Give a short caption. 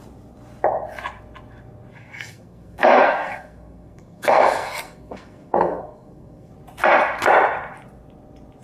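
Kitchen knife cutting through zucchini on a wooden cutting board.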